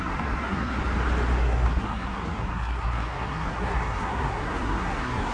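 Steady city street ambience: a constant low rumble of traffic with a general wash of street noise, and no single sound standing out.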